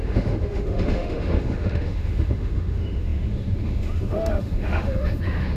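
Roller coaster train rolling along its track, a steady low rumble.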